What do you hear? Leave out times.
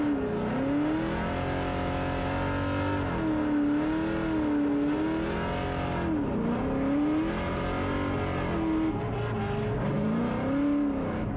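LS3 V8 in a Nissan S14 drift car revving up and falling back again and again through a drift run, heard from inside the cabin.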